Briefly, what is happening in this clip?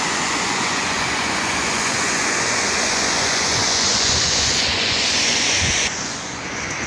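Steady rush of flowing river water, with wind buffeting the microphone.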